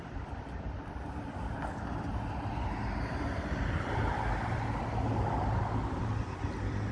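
Motor vehicle engine and road rumble, getting steadily louder, with a low engine hum growing stronger near the end.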